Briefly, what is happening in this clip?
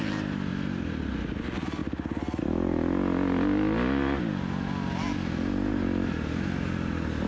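Dirt bike engine racing along a trail, the revs rising and falling over and over as the rider works the throttle and gears, with rattles and knocks from the bike over rough ground.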